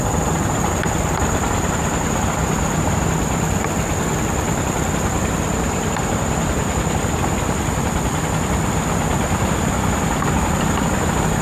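Steady high-pitched insect chirring over an even low hiss, with a few sharp clicks scattered through it.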